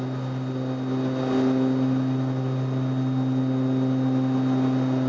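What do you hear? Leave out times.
Twin Garrett TPE331 turboprop engines and propellers of a CalFire S-2T air tanker, heard from inside the cockpit in flight: a loud, steady, deep drone held at one even pitch, swelling slightly now and then.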